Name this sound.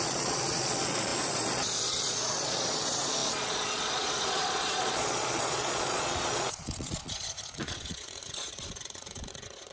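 wire brush grinder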